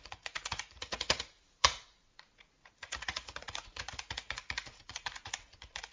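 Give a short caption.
Rapid typing on a computer keyboard.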